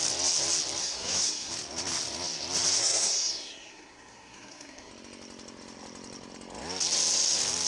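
Two-stroke petrol string trimmer cutting long grass, its engine revving up and down with the hiss of the line through the grass. About three seconds in it drops back to idle, then revs up and starts cutting again near the end.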